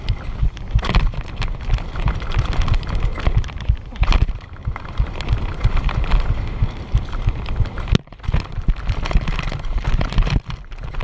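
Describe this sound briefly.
Downhill mountain bike ridden fast over a rough, rutted dirt trail: a steady low rumble of wind buffeting and trail vibration, broken by frequent sharp rattles and knocks from the bike and tyres hitting bumps.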